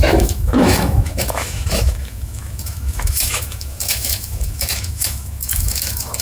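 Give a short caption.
Shovel scraping and knocking through a heap of wet cement and gravel mix, repeatedly.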